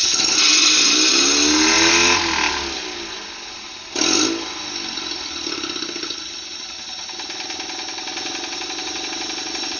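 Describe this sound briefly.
Gas-fired 1-inch-scale Minnie live-steam traction engine running after a restart.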